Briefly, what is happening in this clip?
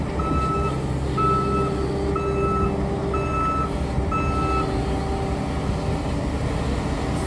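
New Holland 328 skid steer loader's diesel engine working hard.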